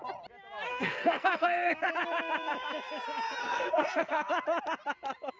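People laughing hard in rapid, repeated bursts, with a long high drawn-out cry partway through.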